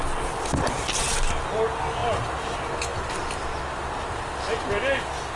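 A rifle firing party getting ready for a volley: a low thump at the start, two sharp clicks of rifle handling about half a second in, then faint, distant shouted drill commands, short and clipped. No shots are fired yet.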